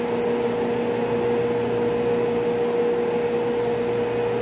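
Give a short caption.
Machinery in a refrigeration plant room running: a steady drone with a clear mid-pitched hum over it, unchanging.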